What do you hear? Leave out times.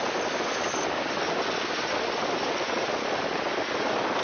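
Wind blast at about 150 mph rushing through the open canopy of a Long-EZ in flight, a loud, steady rush of noise.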